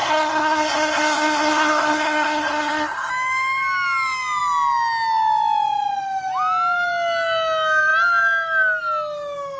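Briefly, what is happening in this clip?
Fire engine siren on an emergency run, winding up quickly and falling slowly in repeated wails.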